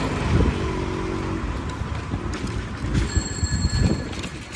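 Busy street traffic noise with vehicles passing, and a bell ringing for about a second a little past the middle.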